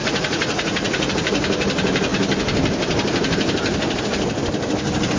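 Showman's steam road locomotive on the move close by, its engine and motion making a fast, even clatter.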